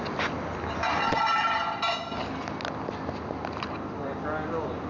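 Scattered knocks and clanks of work on a stripped-down car, with a short ringing metallic tone about a second in and faint voices in the background.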